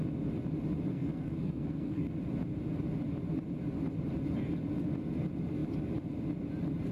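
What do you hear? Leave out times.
Steady low drone of a Boeing 737-700 in flight, heard inside the passenger cabin: the CFM56-7B turbofan engines and the airflow over the fuselage blending into an even rumble.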